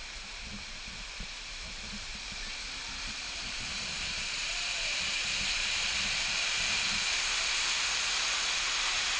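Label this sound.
waterfall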